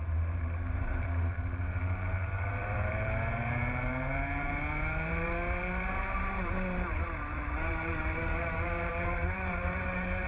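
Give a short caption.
Onboard sound of a TAG kart's 125cc two-stroke engine at racing speed.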